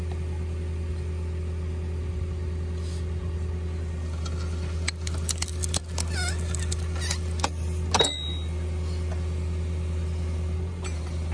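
Engine of the hydraulic power unit driving a pipe ram running steadily throughout. Metal clicks and knocks come as pipe is handled in the ram, several between about four and a half and eight and a half seconds in and a few more near the end.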